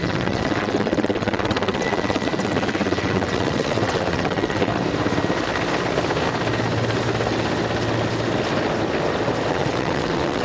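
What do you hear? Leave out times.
Mi-8 helicopter flying close by at low altitude: the fast, even beat of its main rotor over a steady high whine from its twin turboshaft engines.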